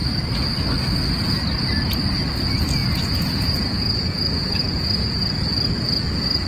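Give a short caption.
Insects singing in one continuous high-pitched note over a steady low outdoor rumble.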